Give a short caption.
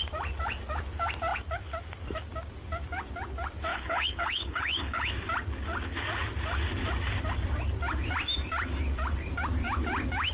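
A short gap of near silence.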